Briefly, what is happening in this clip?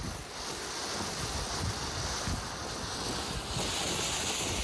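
Firework fountain burning on the ground.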